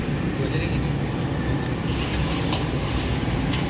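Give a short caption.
Metal spatula scraping and tapping in a steel wok as egg is stirred and fried, a few short clinks, over a steady low rumble.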